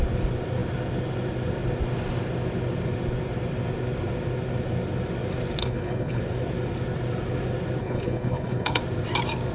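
Steady low mechanical hum, with a few light clinks of a spoon near the end.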